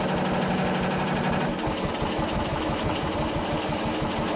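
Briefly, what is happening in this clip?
Ransomes MG6 crawler tractor's air-cooled single-cylinder engine running steadily with an even firing beat.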